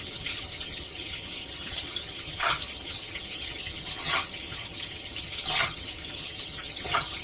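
Food frying in hot oil in a pan, a steady sizzle broken by a few sharp taps or pops, the loudest about two and a half seconds in.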